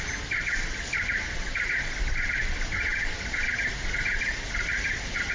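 A rhythmic series of short, buzzy chirps at one steady high pitch, a little under two a second and evenly spaced, from an unseen animal calling, over a low rumble.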